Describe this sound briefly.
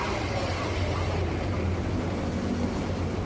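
Steady low machine hum.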